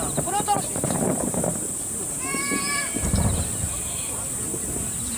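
Spectators' voices talking and calling out while distant fireworks go off, with a dull low boom about halfway through, just after a long drawn-out voice.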